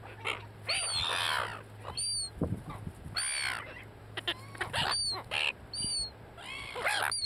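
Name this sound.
gull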